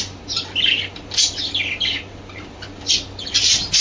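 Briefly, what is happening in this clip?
Birds chirping in short, irregular calls, some in quick runs, over a faint steady low hum.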